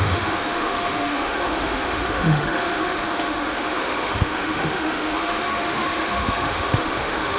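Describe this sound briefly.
Robot vacuum cleaner running steadily with an even whirring hum from its motor and brushes, with a few soft low knocks scattered through it.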